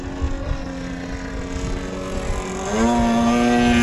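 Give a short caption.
Electric ducted-fan engine of a model jet in flight: a steady whine with overtones.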